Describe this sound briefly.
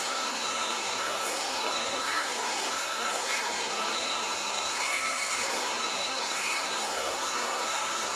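Press brake's electric motor running with a steady whirring drone and a few steady whines, with brief higher squeaks now and then as aluminium sheet is bent.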